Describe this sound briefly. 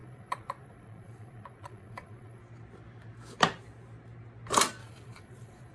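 Small metallic clicks and clinks of a hand screwdriver working the oil pump screws inside a Stihl MS460 chainsaw.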